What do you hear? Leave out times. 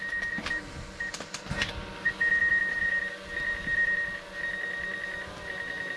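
Small quadcopter drone's motors and propellers whining as it hovers close by.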